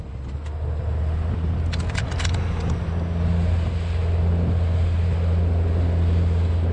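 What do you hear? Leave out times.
A small motorboat's engine running steadily at speed, with wind buffeting the microphone and water rushing past the hull.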